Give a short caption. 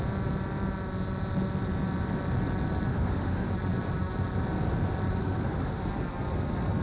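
Nova quadcopter's electric motors and propellers running in flight, heard from the camera on board: a loud, steady whine of several tones over a rumble of wind, shifting slightly in pitch and level as it manoeuvres.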